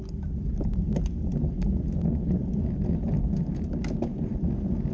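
Wind buffeting the action camera's microphone on a moving road bike, a dense low rumble with tyre noise, broken by irregular small clicks and rattles from the bike.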